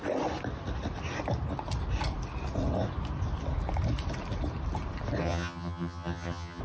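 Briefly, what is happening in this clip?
Staffordshire bull terrier puppy gnawing and chewing a raw pork trotter, in irregular short bursts with sharper clicks of teeth on bone.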